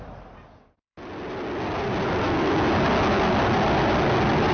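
Jet noise from the Avro Vulcan bomber's four Rolls-Royce Olympus engines as it flies overhead. The noise fades away and drops out completely for a moment about half a second in, then comes back and builds over a couple of seconds to a loud, steady noise.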